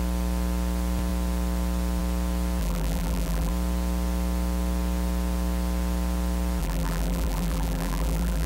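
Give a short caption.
Steady electrical mains hum with a buzzing row of overtones over a constant hiss, unchanging throughout.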